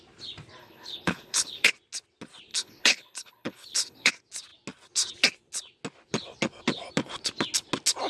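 Vocal beatboxing: fast mouth percussion of sharp clicks and hissing beats in a steady rhythm, starting faintly and growing loud after about a second.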